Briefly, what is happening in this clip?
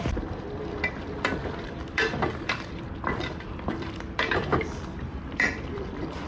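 Wooden spoon stirring chunks of pork in a stainless steel pot, knocking against the pot's sides at irregular intervals.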